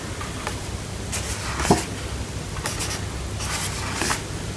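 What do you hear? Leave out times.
Pages of a printed book being turned by hand: a few soft paper taps and flicks.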